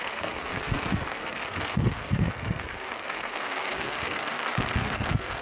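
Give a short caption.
Steady hiss of falling rain, with irregular low thumps of footsteps wading through tall wet meadow grass.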